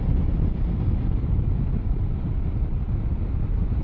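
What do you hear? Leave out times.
Steady wind rush buffeting the microphone of a camera on a motorcycle moving at highway speed.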